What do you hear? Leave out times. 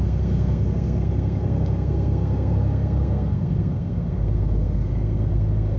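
Scania timber truck's diesel engine running steadily at low revs.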